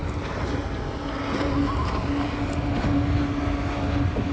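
Motorboat engine running with a steady hum, over a low rumble of wind on the microphone.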